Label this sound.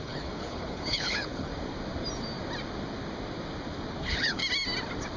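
gull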